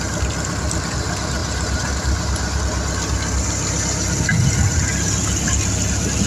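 A boat engine running steadily with a low rumble as the boat moves along the river, with a brief louder sound right at the end.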